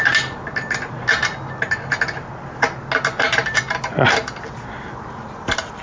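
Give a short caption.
Metal hand tools clinking against nuts and studs: a few separate sharp clicks and clanks of a wrench being handled, with short pauses between them.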